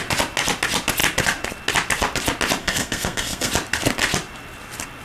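A deck of divination cards being shuffled by hand: a quick, steady run of card clicks and slaps that stops about four seconds in.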